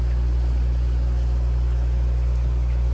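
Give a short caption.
Steady low hum of running aquarium equipment, with faint bubbling water from the rising air stream.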